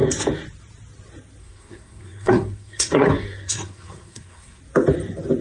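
Soft knocks and claw clicks as a dachshund puppy paws and bumps against a mirror, in a few short clusters.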